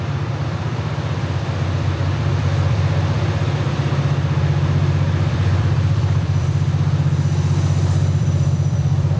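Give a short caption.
A KiwiRail freight train led by several DFB-class diesel-electric locomotives approaches. The deep, steady drone of their engines grows steadily louder.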